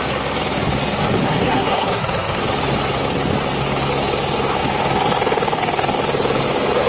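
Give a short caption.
Army helicopter hovering low over the water, its rotor and engine running loudly and steadily.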